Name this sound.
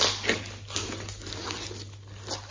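slime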